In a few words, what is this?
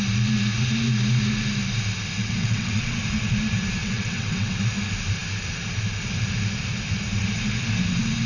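vehicle engine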